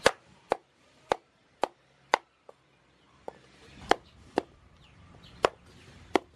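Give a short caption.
Knife chopping green papaya into chunks on a wooden chopping board.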